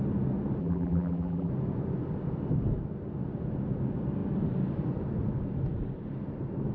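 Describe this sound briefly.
Seres 3 electric SUV driving, heard from inside the cabin: a steady low tyre and road rumble with no engine note, and a few short thumps along the way.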